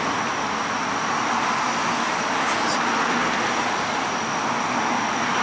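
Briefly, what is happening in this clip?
City street traffic: cars passing one after another on the avenue, their tyre and engine noise swelling and fading.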